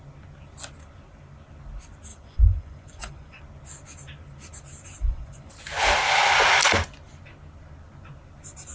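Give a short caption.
Fountain pen with a double broad nib scratching across paper in short writing strokes, with pauses between words.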